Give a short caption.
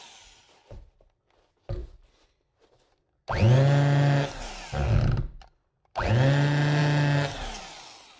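Freshly restored vintage Metabo electric drill running in about six short bursts. Each time it is switched on, the motor whines up to speed, and it winds down when released. A few light handling clicks come before the first run.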